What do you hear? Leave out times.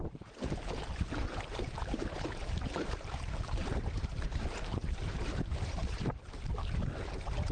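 Water lapping and splashing around a moving kayak's hull.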